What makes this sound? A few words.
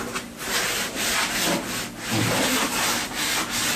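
sanding block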